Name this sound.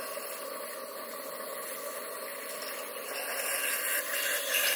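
steam leak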